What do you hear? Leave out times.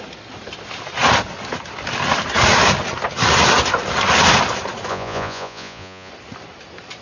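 Plastic tarpaulin rustling and crinkling as it is pulled and stretched into place, in several bursts of swishing.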